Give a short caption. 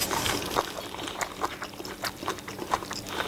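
Two people slurping and chewing jjapagetti (Korean instant black-bean noodles), with loud slurps now and then.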